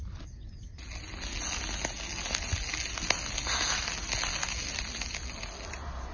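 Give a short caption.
Meat skewers sizzling and crackling on the wire grill of a folding camp wood stove.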